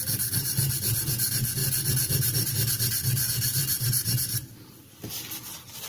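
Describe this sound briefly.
Steel knife blade (Sandvik 12C27) stroked back and forth on a Norton India Fine oil stone lubricated with mineral oil: a steady rasping scrub as the edge is ground.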